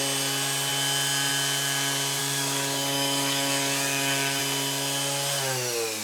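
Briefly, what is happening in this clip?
Electric random-orbit sander running at a steady whine.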